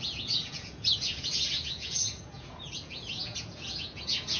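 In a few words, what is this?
sparrow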